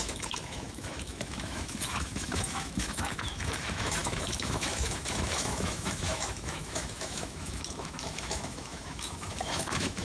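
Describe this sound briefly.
Dogs tussling over a stick and running on dry dirt: faint scattered paw scuffs and patters.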